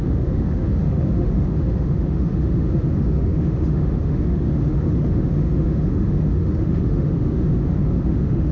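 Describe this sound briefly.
Steady low rumble of an Airbus A321's jet engines and rushing airflow, heard inside the passenger cabin in flight, with a faint steady hum.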